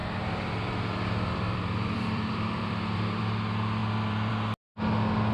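Boat travelift's engine running with a steady hum as the lift drives along the haul-out slip. The sound drops out briefly near the end.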